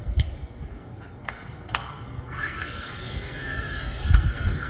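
Toy RC helicopter's small electric motors spinning up about halfway through, a whine that rises in pitch and then holds as it lifts off. A few sharp clicks come before it.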